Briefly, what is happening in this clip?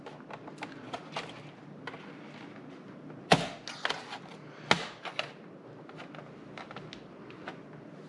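Plastic clicks and snaps from the bottom case of a Dell Inspiron 3000 laptop being pried apart at its seam with a screwdriver tip.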